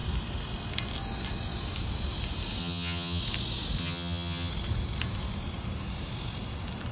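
Small electric motor of a battery-powered toy train whirring as the engine runs around a plastic track, louder in the middle as it passes close, with a few sharp clicks. A steady low rumble runs underneath.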